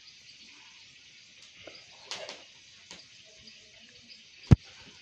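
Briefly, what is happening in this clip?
Wood fire hissing steadily with scattered sharp crackles while a whole rooster is held in the flames to singe it.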